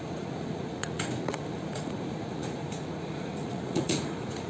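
Small sharp clicks and taps of a pointed tool on a plastic oil bottle as its sealed mouth is pierced open, over a faint steady hum. The loudest click comes about one and a half seconds in, with a couple more near the end.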